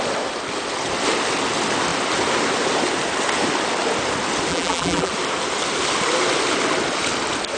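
Small waves of a calm sea washing and lapping among shoreline rocks in shallow water, a steady splashing hiss.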